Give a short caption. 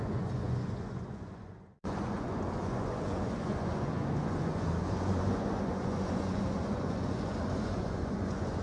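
Outdoor shoreline ambience: wind on the microphone and small waves washing on the beach, with a low steady hum underneath.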